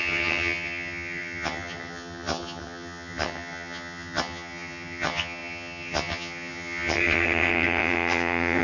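Slow footsteps of strapped shoes on wooden stairs: sharp knocks about one a second, a few of them doubled, over a steady rushing noise that swells near the end.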